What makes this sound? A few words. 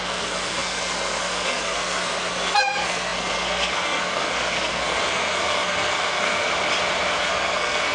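diesel locomotive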